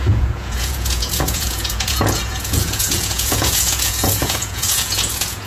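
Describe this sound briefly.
Oil heating in a grill pan with faint sizzling, among kitchen handling sounds.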